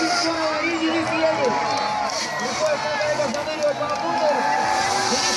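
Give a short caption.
Engines of two drift cars revving hard through a tandem drift, with a commentator's voice talking over them and crowd noise.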